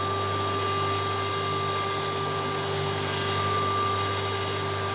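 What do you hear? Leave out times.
3 HP, 2800 rpm high-speed pulverizer running steadily with a high whine as it grinds rice through a fine sieve into fine flour.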